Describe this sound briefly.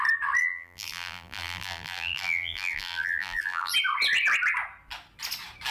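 White-rumped shama singing loudly.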